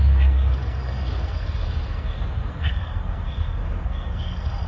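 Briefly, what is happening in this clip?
Songbirds singing.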